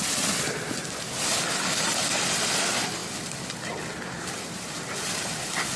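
Golden retriever puppy pushing through a low leafy hedge, its leaves and twigs rustling in irregular surges.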